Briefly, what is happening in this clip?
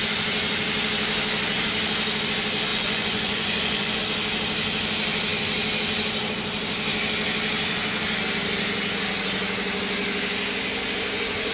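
CNC plasma cutting torch cutting through steel plate: a loud, steady hissing rush of the plasma arc and air jet, with a lower hum beneath that shifts in pitch now and then.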